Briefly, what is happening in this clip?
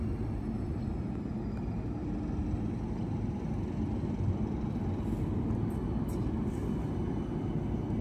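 CAF Urbos 100 light rail tram passing close by at steady speed: a continuous rumble of steel wheels on rail with a low hum and a faint electric whine that slowly shifts in pitch.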